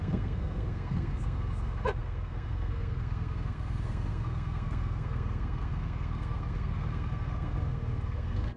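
Motorcycle engine running at road speed with wind rushing over the bike-mounted camera, a steady low rumble and hiss. A short high chirp sounds once about two seconds in.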